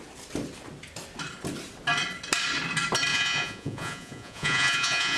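A drywall sheet being handled and set against a wall of foam insulation panels: scattered knocks and scrapes, then two squeaks about a second long, one near the middle and one near the end.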